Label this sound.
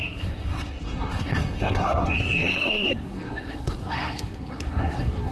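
volleyball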